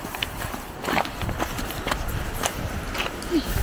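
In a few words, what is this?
footsteps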